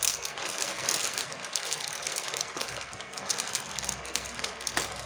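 Plastic courier mailer bag crinkling and crackling as a hand presses and handles it.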